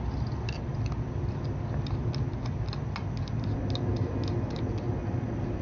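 Scattered small metallic clicks and ticks of a flathead screwdriver seating and turning brass idle jets in Yamaha V-Star 650 carburetors, irregular, with one sharper click near the middle, over a low steady hum.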